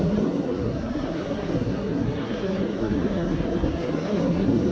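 Sea surf washing on the shore with wind on the microphone: a steady rushing noise without any distinct strokes.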